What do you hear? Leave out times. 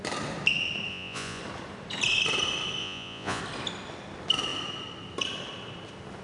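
Doubles badminton rally.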